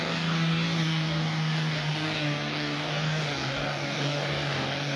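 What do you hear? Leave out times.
Turbocharged diesel engine of a John Deere Pro Stock pulling tractor at full throttle under load, its pitch sagging slowly as the sled bogs it down.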